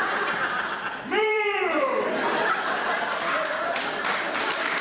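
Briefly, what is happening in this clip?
Theatre audience laughing loudly.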